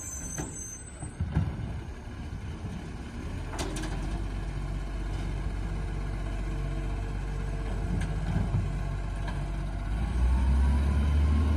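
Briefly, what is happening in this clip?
Iveco side-loader garbage truck's diesel engine growing louder as it approaches and pulls up, with air brake hisses and a few clunks.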